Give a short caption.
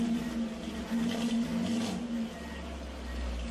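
Sports car engine.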